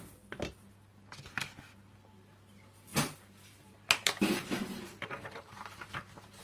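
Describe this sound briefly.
Soft paper rustling and small knocks as a sheet is rolled with a rubber brayer and peeled off a homemade gelatin printing plate.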